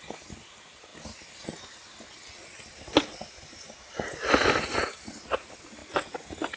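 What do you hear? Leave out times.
Close-miked mukbang eating: steady chewing with many small wet clicks and smacks as mouthfuls of bibim naengmyeon noodles and grilled brisket are eaten.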